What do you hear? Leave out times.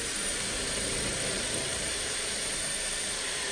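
SfunPro 16V compact cordless drill in drill-only mode, boring into concrete with a masonry bit. A few short trigger bursts come first.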